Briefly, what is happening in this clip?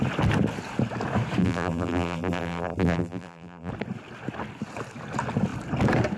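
Wind buffeting the microphone while choppy waves slap and splash irregularly against an inflatable kayak's hull.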